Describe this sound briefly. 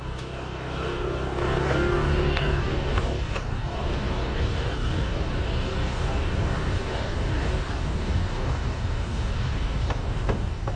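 A motorcycle on the move: its engine runs under a heavy rush of wind across the microphone.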